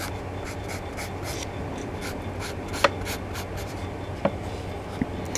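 Pencil scratching on paper in quick short strokes, about three or four a second, with a few sharper ticks of the lead against the page.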